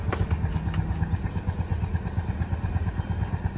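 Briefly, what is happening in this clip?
Small engine running steadily with a fast, even putter.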